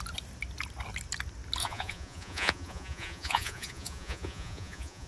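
A hand swishing and rubbing a small plastic toy in a shallow plastic tub of water: light splashing and sloshing with small clicks, dying down near the end as the toy is lifted out.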